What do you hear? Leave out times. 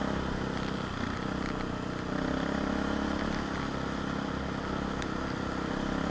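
CCM 644 R30's single-cylinder four-stroke engine running as the bike is ridden slowly along a rough lane, its note rising and falling with the throttle.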